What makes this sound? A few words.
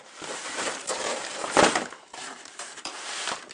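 cardboard packaging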